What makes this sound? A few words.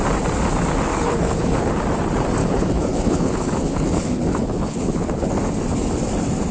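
motorcycle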